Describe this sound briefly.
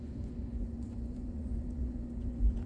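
Cabin noise of a jet airliner taxiing: a steady engine hum with a constant low tone.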